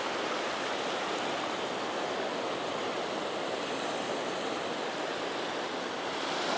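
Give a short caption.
Shallow ocean surf washing in over sand.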